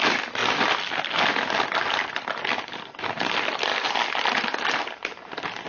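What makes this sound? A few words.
plastic bag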